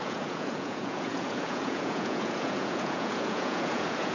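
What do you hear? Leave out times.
Small ocean waves washing and swirling among shoreline rocks.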